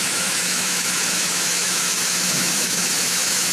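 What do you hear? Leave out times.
Steady machinery hiss with a constant low hum inside a grain loadout building.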